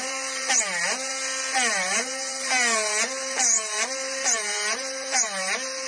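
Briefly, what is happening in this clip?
Small rotary tool running at high speed with a countersink bit cutting into a wooden fingerboard's drilled holes.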